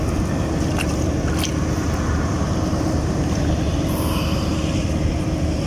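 Steady wind rumble on the microphone, with a couple of faint clicks about a second in.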